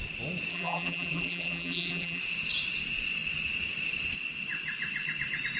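Tropical forest birds calling over a steady, high insect drone. A few descending whistled phrases come about two seconds in, and a rapid, even trill of notes starts near the end.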